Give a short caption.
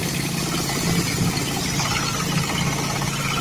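A pressure washer's engine runs steadily.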